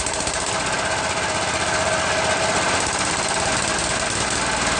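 Old Jiang Dong JD 180 single-cylinder horizontal diesel engine running, a steady rapid diesel knock from its exhaust; it gets a little louder about two seconds in.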